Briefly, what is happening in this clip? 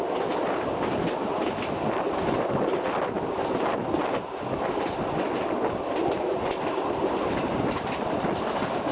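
Wooden carriage of the Sóller narrow-gauge railway running at speed, heard at an open window: a steady rumble of the train with the clickety-clack of wheels over rail joints.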